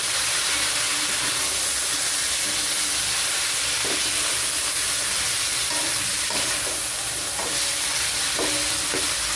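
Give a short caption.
Vegetables frying in a metal wok with a steady sizzle, while a wooden spatula stirs and scrapes them with small scattered clicks.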